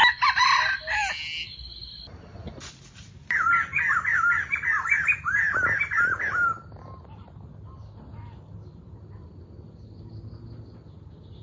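A red junglefowl rooster crows once, a short crow that cuts off abruptly, followed by a sharp click. Then comes a rapid run of chirping bird calls, about three notes a second, lasting about three seconds before it falls quiet.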